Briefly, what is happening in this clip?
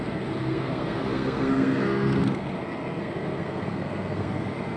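Steady road and engine noise of a car cruising on a highway, heard from inside the cabin.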